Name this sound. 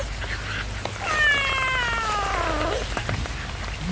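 cat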